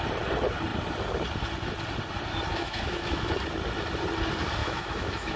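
Kubota M6040 tractor's four-cylinder diesel engine running steadily while the tractor pulls a tillage implement across a field.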